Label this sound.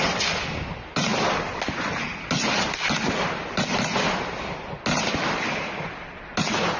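rifle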